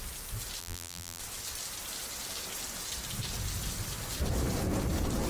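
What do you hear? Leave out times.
Thunderstorm.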